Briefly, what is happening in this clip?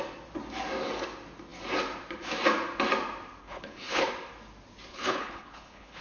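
Metal filling knife scooping wood filler from a plastic tub and scraping it across the worn wooden edges of an old desk, in many short strokes.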